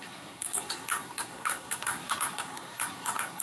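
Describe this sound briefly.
Computer keyboard and mouse clicking in quick, irregular runs with short pauses between them.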